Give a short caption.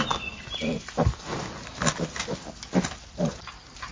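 Piglets and a sow grunting while they root and feed, with many short, sharp clicks and crunches from their snouts and chewing.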